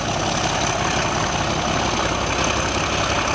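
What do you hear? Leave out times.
Class 37 diesel-electric locomotive's English Electric V12 engine under hard acceleration ('thrash'), with a turbocharger whistle rising steadily in pitch throughout.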